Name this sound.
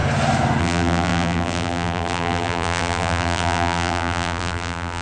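vehicle engine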